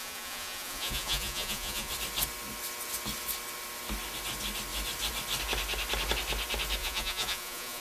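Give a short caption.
Quick back-and-forth rubbing strokes of a small hand tool on a piece of leather, in two spells.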